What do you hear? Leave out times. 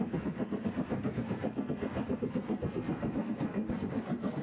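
OO gauge model goods train of mineral wagons hauled by a Bachmann LMS Crab steam locomotive, running steadily past with a rapid, even clickety-clack rhythm.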